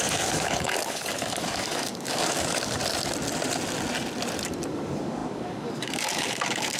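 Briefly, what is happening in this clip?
Toy construction trucks' tracks and rubber tyres rolling and scraping over gritty, sand-covered pavement, with a crunching, crackly grind and occasional knocks.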